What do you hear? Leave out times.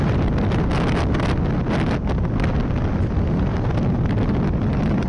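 Steady, heavy wind noise on the microphone of a Bajaj Pulsar UG3 motorcycle cruising at highway speed, with the bike's single-cylinder engine and tyre noise running underneath.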